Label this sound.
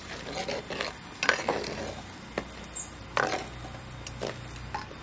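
ladle stirring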